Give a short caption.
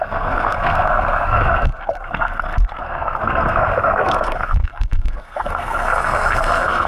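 Muffled rushing and gurgling water around a camera dragged through the sea behind a moving boat, with frequent knocks and splashes as the housing is buffeted near the surface.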